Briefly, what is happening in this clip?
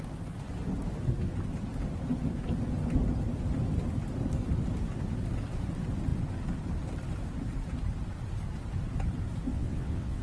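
Steady rain with a continuous hiss, under rolling thunder.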